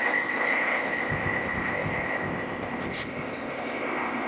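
Jet aircraft engines running: a steady rushing rumble with a high, unchanging whine through it.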